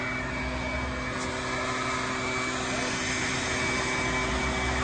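Large dual-wheeled truck's engine running steadily, a constant whine over a low rumble.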